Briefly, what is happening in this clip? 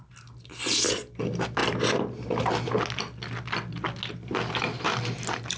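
Close-miked eating sounds: wet chewing and smacking of mouthfuls of braised aged kimchi and rice, with light clicks of a wooden spoon and chopsticks against the container and a few louder bursts along the way.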